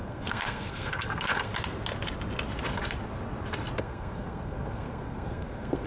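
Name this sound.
rustling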